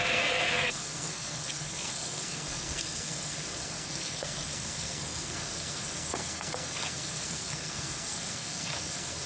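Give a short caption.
Steam hissing steadily from a standing steam locomotive, with a few faint clicks and knocks.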